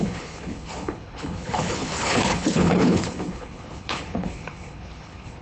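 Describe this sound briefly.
A cardboard box being unpacked by hand: fabric play-mat parts and plush toys pulled out and set down on a tile floor, in irregular bursts of rustling and scraping.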